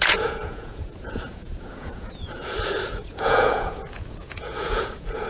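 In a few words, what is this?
breathing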